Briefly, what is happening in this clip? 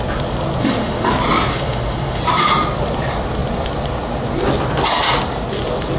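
Hanwoo beef rib meat sizzling on a wire mesh grill over charcoal.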